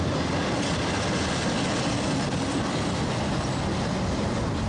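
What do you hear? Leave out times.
Freight train of flatcars carrying wind turbine blades rolling past: a steady loud rumble and clatter of steel wheels on the rails.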